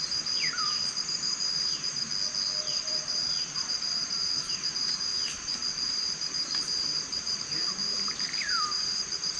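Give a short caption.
Steady, high-pitched insect chorus trilling at two pitches.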